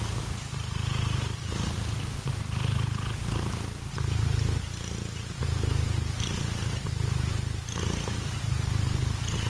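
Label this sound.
cat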